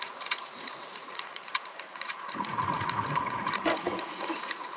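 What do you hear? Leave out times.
A scuba diver breathing through a regulator underwater.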